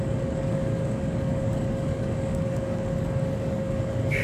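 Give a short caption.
A stationary JR 381 series electric train's equipment hums steadily, with a fixed-pitch whine over the hum.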